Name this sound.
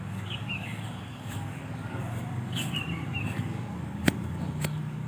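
bird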